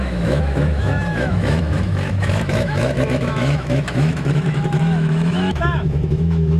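Turbocharged VW AP four-cylinder engine of a Chevrolet Chevette drift car running at low speed, its revs climbing twice in the second half.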